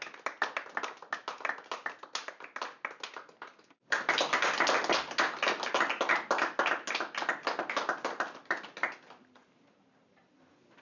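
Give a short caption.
A small audience clapping.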